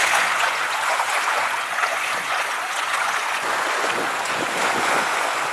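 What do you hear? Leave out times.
Seaside ambience.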